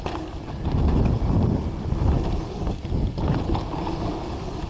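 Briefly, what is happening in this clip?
Mountain bike ridden fast downhill over dirt and gravel: wind buffeting the camera microphone, mixed with tyre rumble and frequent knocks and rattles from the bike over bumps.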